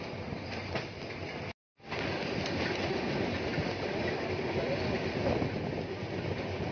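Freight train of flat wagons loaded with rails rolling past, a steady rumble of wheels on track with a few sharp wheel clicks. The sound cuts out for a moment about one and a half seconds in.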